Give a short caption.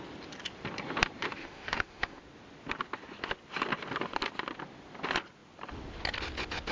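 Aerosol spray-paint can spraying in several runs, a rapid sputtering hiss.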